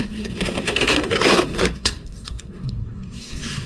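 Blue painter's tape being pulled off its roll: a series of short ripping pulls, then one longer, smoother pull near the end.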